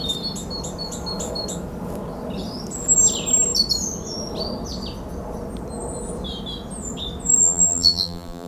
A blackbird and a tit are singing. At the end, a plane is doing big noise in the sky.
Montesson, France, 23 September, 09:00